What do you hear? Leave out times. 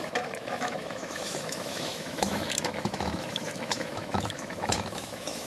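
Steady rushing hiss of a gas burner under a wide pan of simmering pork back-bone stew, with scattered clinks of tongs, chopsticks and spoons against the pan and metal bowls.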